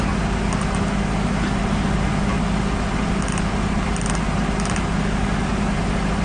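Steady low hum and hiss of room tone picked up by a desk microphone, with a few faint, short computer mouse clicks scattered through it.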